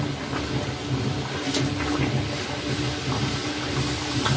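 Gujiya deep-frying in hot oil in a kadhai: a steady sizzle and bubbling of the oil. A faint steady hum runs underneath, and there is a single light click.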